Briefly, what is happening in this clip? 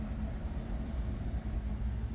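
Union Pacific freight train passing close by.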